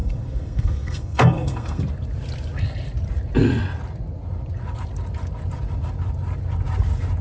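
A cast net full of hassar (hoplo catfish) being handled and emptied in a jon boat, with a sharp knock about a second in and a smaller one a couple of seconds later, over a steady low rumble.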